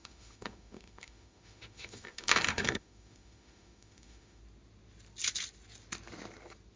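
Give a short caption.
Hands handling and opening small plastic tubs of clay and slime.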